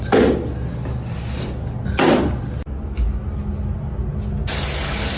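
Two sharp knocks about two seconds apart in a small tiled room. Near the end a shower starts running with a steady hiss.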